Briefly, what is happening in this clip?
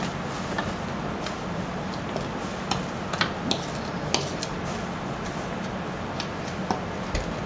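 A spoon stirring wet pumpkin-cake batter in a mixing bowl, with irregular clicks and knocks of the spoon against the bowl over a steady background hiss.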